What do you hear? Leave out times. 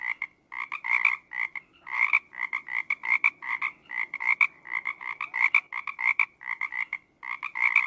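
Frogs croaking.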